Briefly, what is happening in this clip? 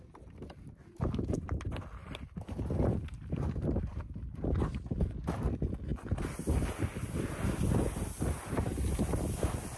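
Wind buffeting the microphone.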